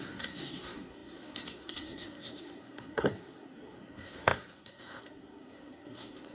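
Tarot cards being handled and shuffled in the hands: a run of soft card flicks and light taps, with two sharper card snaps about three and four and a half seconds in.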